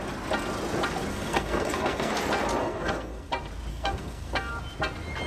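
VW Caddy's 1.9 SDI diesel engine idling, a steady low drone with a dense, even clatter.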